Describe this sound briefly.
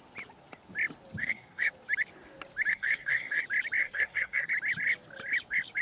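A flock of waterfowl calling in short, repeated calls.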